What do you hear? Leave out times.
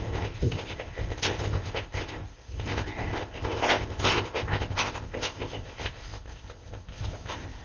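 Hands scrubbing and squeezing shampoo lather through a wet Yorkshire Terrier's coat: irregular wet rubbing and squishing strokes, with a few dull thumps.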